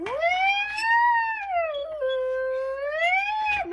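A child's voice imitating an ambulance siren: one long 'woo' that rises, sinks, holds and rises again, then cuts off just before the end.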